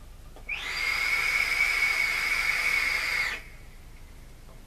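Air drawn through the half-closed airflow ring of an Aromamizer RDTA during an inhale: a whistling hiss on a steady pitch, starting about a second in and lasting about three seconds.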